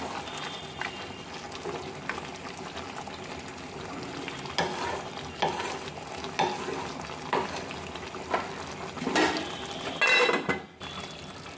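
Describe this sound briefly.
Spiced beef sizzling in a metal pot as it is braised (kosha) in its own juices.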